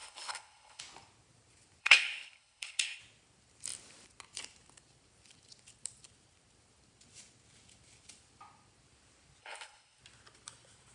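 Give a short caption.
Close-up handling of small plastic toy makeup cases: a pointed tool scraping and crumbling pressed eyeshadow out of a plastic palette, with scattered sharp plastic clicks and clacks.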